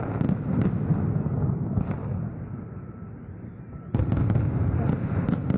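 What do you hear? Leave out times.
Festive fireworks salute.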